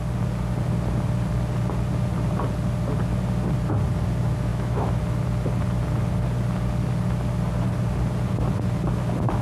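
Steady low hum of an old optical film soundtrack, with a few faint knocks and clicks scattered through it.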